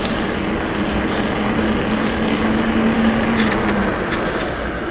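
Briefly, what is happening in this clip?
Riding noise from a Rockrider E-ST 900 electric mountain bike on the move: steady rumble of tyres and wind on the microphone.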